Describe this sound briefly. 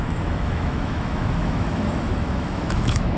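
Steady hum of passing road traffic.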